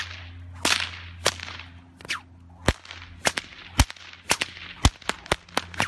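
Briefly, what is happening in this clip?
A 4.5-foot 550 paracord stock whip, the light gray one without ball chain in its core, being cracked over and over in quick succession.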